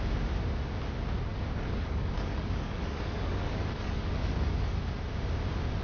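Steady, loud rushing noise with a deep rumble underneath, a dense sound-design bed with no clear tune or beat.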